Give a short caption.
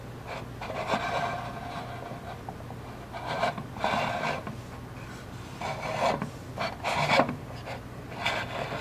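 A plastic figure on its chair base being turned by hand on a wooden tabletop, the base rubbing and scraping against the wood in about five separate bursts.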